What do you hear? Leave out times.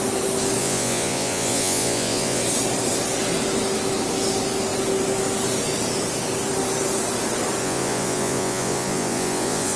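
Steady hiss of air from a gravity-feed automotive paint spray gun laying down base coat, over the continuous hum of the blowers that inflate and ventilate an inflatable spray booth.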